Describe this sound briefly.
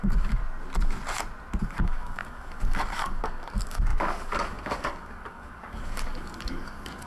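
Trading card packs being pulled out of an opened cardboard hobby box and stacked on a table: irregular rustles, light clicks and taps of the cardboard and wrapped packs being handled.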